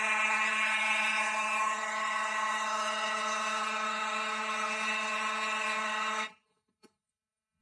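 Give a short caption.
Mechanical fire alarm horns buzzing continuously and loudly, triggered by a pulled pull station. The note is a steady, unbroken buzz with no temporal pattern, because no sync module is fitted.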